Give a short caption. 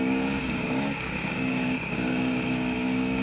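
Enduro dirt bike engine heard from the rider's own bike, revving up and easing off over and over as the throttle opens and closes and the gears change on a twisting trail.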